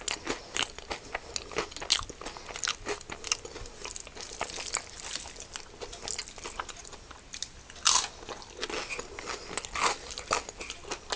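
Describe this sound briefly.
A person biting and chewing crisp, crunchy food, with many irregular sharp crunches one after another.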